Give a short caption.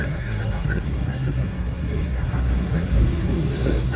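Inside a car driving in city traffic: steady low engine and road rumble fills the cabin.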